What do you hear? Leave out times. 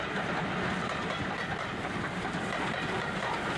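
Steam-hauled passenger train passing close by: coach wheels clatter over the rail joints, mixed with steam locomotive exhaust and hiss.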